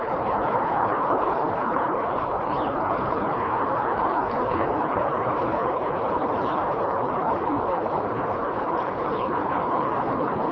Epping Forest, Wanstead Flats, London, UK - Geese/Ducks at Wanstead Flats
Sun is setting, families etc enjoying the evening; geese (100s of them) and ducks swimming, some swans. Lots of flies/water insects in and around the waters edge. Getting some funny looks, a few questions asked..
Thanks